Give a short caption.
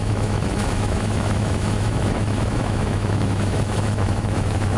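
Drone's motors and propellers droning steadily, heard through the aircraft's own onboard camera microphone, as a low hum with a hiss of wind over it.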